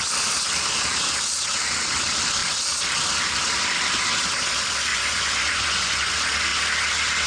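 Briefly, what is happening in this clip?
Go-kart running at racing speed, its engine under a steady rush of wind over a helmet-mounted microphone.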